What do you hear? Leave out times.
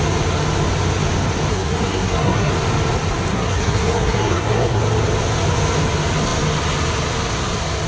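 Claas Tucano 420 combine harvester running under load while cutting wheat: a loud, steady machine drone with a faint steady whine over a low rumble.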